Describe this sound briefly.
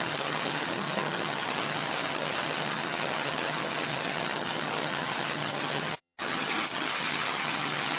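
Steady rush of water pouring through a fish grader's flexible hoses and churning in the basins.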